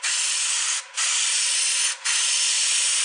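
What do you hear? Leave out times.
Airbrush hissing as it sprays paint onto a model.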